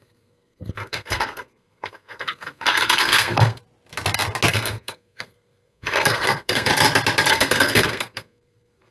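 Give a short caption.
Hard plastic Hot Wheels drag race track parts clattering and clicking as they are handled and fitted together, in irregular bursts.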